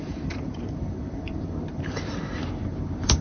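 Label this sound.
photocards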